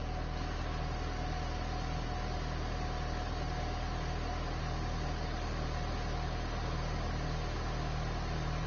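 2004 Honda Civic engine idling steadily, with a thin steady whine above the idle.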